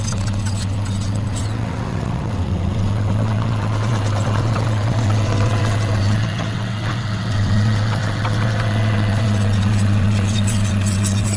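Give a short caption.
Heavy diesel engine of earthmoving machinery running with a steady low drone, its note shifting briefly a few times.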